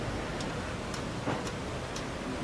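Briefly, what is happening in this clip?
Scattered, irregular light clicks and taps from hand and tool work on a scooter's rear end during a shock absorber change.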